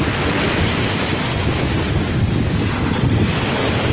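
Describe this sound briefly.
Wind buffeting the microphone over the steady wash of shallow surf foaming up the beach.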